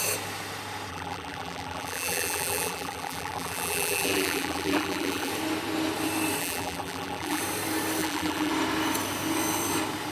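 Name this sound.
wood lathe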